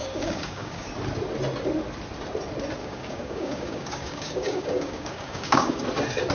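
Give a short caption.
Light scraping strokes of a small metal tool scoring lines into the wet clay and fire-cement coating on a steel sword blade.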